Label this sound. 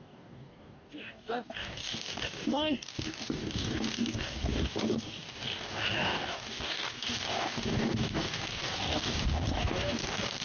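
scuffle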